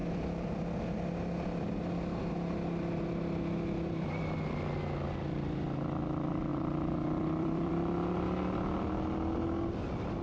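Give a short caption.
1983 Honda CX650's V-twin engine running under way, its note dipping and climbing several times with throttle and gear changes, with a high transmission whine over it.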